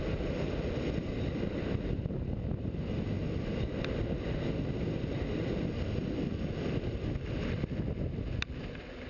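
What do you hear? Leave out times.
Wind buffeting a skier's camera microphone while skiing downhill: a loud, steady low rumble.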